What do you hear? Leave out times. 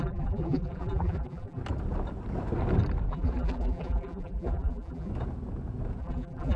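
Ford Ranger pickup heard from inside the cab as it crawls over a rocky trail: the engine runs low and steady under a rumble of tyres and body, with occasional sharp knocks as it goes over rocks.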